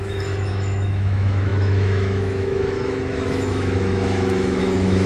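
Single-engine light propeller plane droning in a steady low tone as it climbs, growing steadily louder. Faint high tinkling of chimes near the start.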